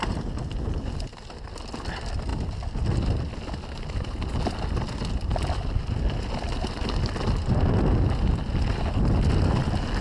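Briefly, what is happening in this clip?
Canyon Strive enduro mountain bike descending rough, rocky singletrack, heard from a camera mounted on the rider: wind buffeting the microphone over tyres rolling across stones and dirt, with the bike knocking and rattling over bumps.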